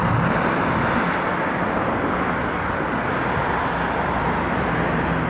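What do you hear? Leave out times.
Two coupled class 1440 (Alstom Coradia Continental) electric multiple units approaching: a steady rumble of the running train with a low electric hum.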